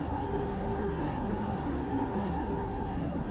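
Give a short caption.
Inside an MRT train carriage running between stations: a steady rumble of wheels on track with a constant hum.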